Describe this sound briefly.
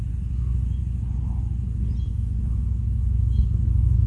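Low, steady rumble of a distant Iveco Stralis garbage truck's diesel engine as it works at a roadside wheelie bin, growing slightly louder.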